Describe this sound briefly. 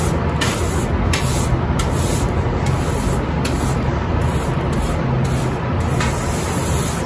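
Hand brush sweeping dust across a desk top in repeated strokes.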